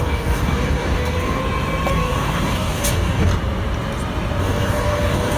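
Great Northern electric multiple unit pulling away from the platform. Its traction motors give a whine that rises slowly in pitch as it gathers speed, over the low rumble of the wheels on the rails. A single knock comes about three and a half seconds in.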